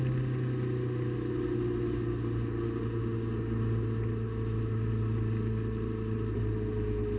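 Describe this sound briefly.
Motorcycle engine running at road speed over a rush of wind.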